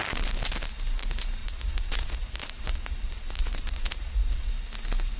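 Crackling static: a steady hiss with a low hum, broken by irregular sharp clicks, one louder click about half a second in.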